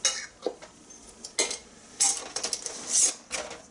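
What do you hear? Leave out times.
Metal ladle scraping and clinking against the inside of a stainless steel pot, scooping out the last of the jam.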